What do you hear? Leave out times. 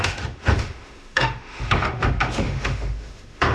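Wall demolition: irregular wooden thuds, knocks and scraping as wall material is pulled out, with many strikes of varying loudness close together.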